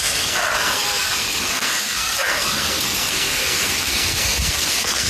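Steady rain falling, an even hiss, with a few soft low bumps near the end.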